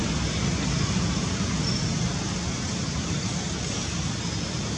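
Steady rumbling outdoor background noise with a hiss over it, unbroken and even in level, with two faint short high chirps about two seconds in and again near the end.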